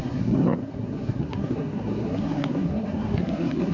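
Skeeter bass boat under way on open water, its Mercury 150 outboard running steadily beneath heavy wind noise on the microphone.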